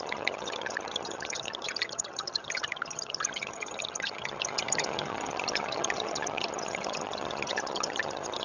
During the low tide, theres a lot of small streams, going to the sea. Very quiet ambiance on the Bois de Cise beach.